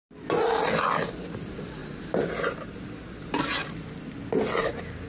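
Slotted metal spatula stirring and scraping gram flour (besan) as it roasts in ghee in a metal kadhai, under a steady sizzle. A scraping stroke comes about once a second, some with a sharp clink of the spatula against the pan.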